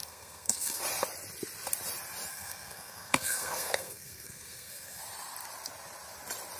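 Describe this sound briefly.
A flat metal spatula scraping and turning chicken masala in an iron kadai.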